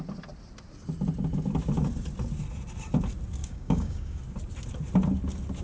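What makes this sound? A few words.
hand tools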